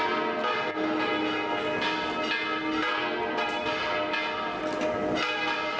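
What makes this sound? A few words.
church bell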